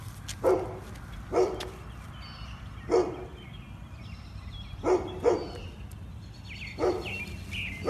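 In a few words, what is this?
dog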